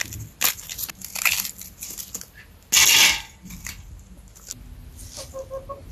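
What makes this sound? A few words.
onion peeling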